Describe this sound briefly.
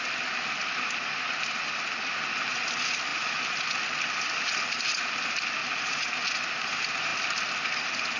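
Steady rush of wind and tyre-on-dirt rumble from a mountain bike descending a forest trail at about 33 km/h, heard through the action camera's case, with scattered small knocks and rattles from the bike.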